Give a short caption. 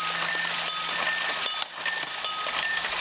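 Two small bells struck over and over by water-wheel-driven rods and clappers, clinking in a quick, uneven rhythm. A small stream rushes steadily through the wooden channels underneath.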